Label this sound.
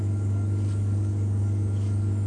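machine hum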